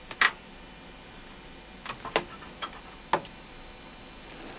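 A handful of sharp, separate clicks and light taps as ROM chips and jumper leads are pushed and handled on a Commodore 16's circuit board, the loudest about half a second in and just past three seconds.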